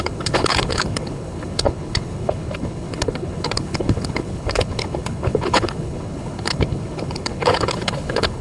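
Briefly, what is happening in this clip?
Thin wooden jigsaw puzzle pieces being handled: quick, irregular clicks and taps as they are picked up, pressed into place and slid across the table surface, with faint shuffling between.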